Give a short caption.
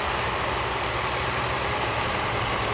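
County 1884 four-wheel-drive tractor's diesel engine running steadily under load while pulling a plough through stubble.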